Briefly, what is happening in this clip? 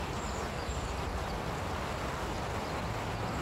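Outdoor park ambience.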